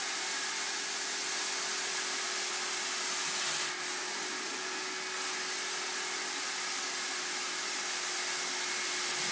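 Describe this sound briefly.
Carpet steam-cleaning (hot-water extraction) wand sucking water and air out of the carpet: a steady suction hiss with a constant hum underneath.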